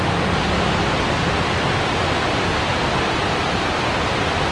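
Small waterfall pouring down a rock face into a pool: a steady rush of falling water.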